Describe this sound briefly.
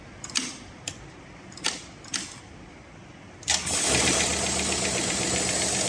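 HighTex 7273CNC heavy-duty programmable pattern sewing machine. A few short, sharp clicks come first.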